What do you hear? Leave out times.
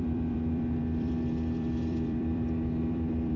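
Cabin noise of an Airbus A320-232 in flight: the steady sound of its IAE V2500 turbofan engines and the airflow, with a low hum of several steady pitches under it.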